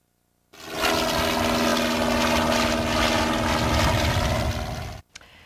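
Propeller aircraft engine running at a steady speed. It starts abruptly about half a second in, after a moment of silence, and cuts off suddenly near the end.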